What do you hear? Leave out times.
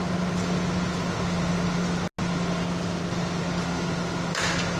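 Auger piling rig's diesel engine running steadily with a low, even hum.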